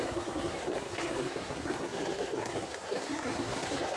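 Steady rush of fast-flowing river water rippling around an inflatable kayak as it runs down the current.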